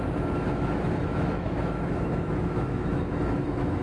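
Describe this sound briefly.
Jet airliner cabin noise in cruise: the steady rush of engines and airflow heard from a window seat, with a low steady hum and a thin steady whine above it.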